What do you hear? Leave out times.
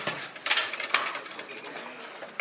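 Table-football play on a Bonzini table: sharp clacks and knocks of the ball against the figures and the table walls as the rods are worked.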